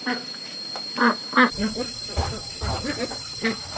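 Ducks quacking in short calls, repeated several times, over a steady high-pitched insect drone, with a few faint low thumps in the second half.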